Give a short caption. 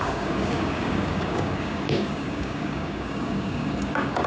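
Knewkey Rymek typewriter-style mechanical keyboard with clicky Cherry MX Blue switches being typed on.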